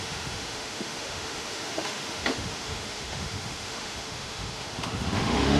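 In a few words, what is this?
scooter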